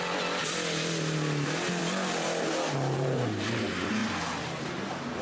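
Historic rally car engine at high revs as the car comes up to a bend. The engine note holds steady, then drops in steps about halfway through as the driver comes off the throttle for the corner.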